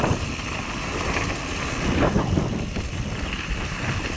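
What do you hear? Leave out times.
Whyte G-170S mountain bike riding down a dirt singletrack: a steady rush of wind on the action camera's microphone, with the tyres rolling over dirt and stones and the bike knocking and rattling irregularly over bumps.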